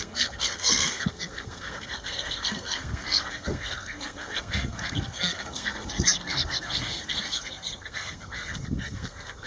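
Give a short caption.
A flock of gulls, mostly black-headed gulls, calling while scrambling for food: many short calls overlapping one another.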